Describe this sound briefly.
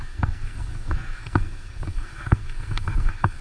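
Bicycle rolling over a gravel dirt road: a constant, irregular rattle of sharp clicks and knocks from the frame and tyres jolting over stones, over a steady low rumble.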